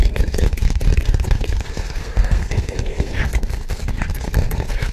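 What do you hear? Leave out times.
Close-miked handling of a silicone pop-it fidget toy against the microphones: a dense, continuous run of small clicks, rubs and low thumps, with soft whispering mixed in.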